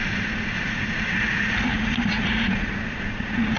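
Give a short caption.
Airflow rushing over a GoPro camera on a paraglider in flight, swelling and easing in waves, with a few sharp clicks and taps.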